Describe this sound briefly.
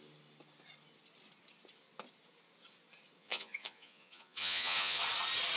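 Handheld angle grinder sanding pallet-wood boards: a steady high hiss of the disc against the wood over the motor's whine.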